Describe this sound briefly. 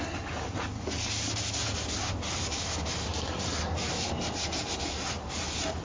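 Cloth rag rubbing and wiping around the cast-iron cylinder bore and deck of a Ford Model A flathead four-cylinder block, with a few light knocks mixed in.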